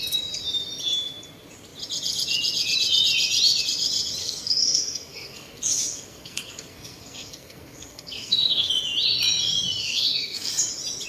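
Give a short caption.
Forest birds calling: many short chirps and twitters throughout.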